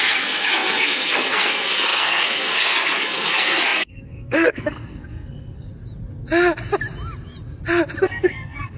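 Pet grooming blow dryer blasting air through its nozzle at a dog for about four and a half seconds, a loud steady rush that cuts off suddenly. Short scattered voice sounds over a low hum follow.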